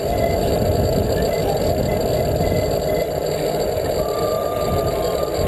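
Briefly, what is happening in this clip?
Wind and road noise on a bicycle-mounted action camera while riding on asphalt: a steady, dull rush, with the sound sitting low.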